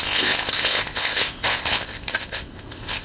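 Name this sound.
card pack wrapper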